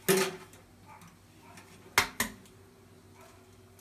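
A dull knock, then about two seconds in a sharp crack followed at once by a softer tap: an egg being struck against the rim of a plastic mixing bowl to crack it open.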